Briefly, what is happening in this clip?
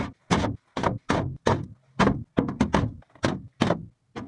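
Metal tins of cat food being set down and stacked on a shelf.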